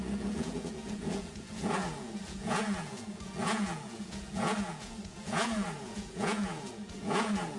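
Sport motorcycle engine idling and being revved in short throttle blips about once a second, each rising and falling back in pitch.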